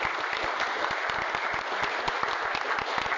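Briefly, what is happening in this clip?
Audience applauding in a wood-panelled room: many people clapping at once, a dense steady patter of overlapping claps, loud and sustained.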